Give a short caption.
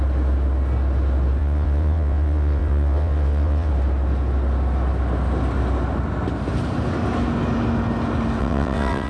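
Steady rumble and clatter of a moving train, heard from on board.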